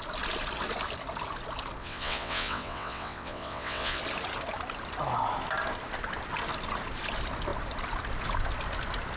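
Water trickling and splashing from a mountain spring tap, with many small drips and splatters.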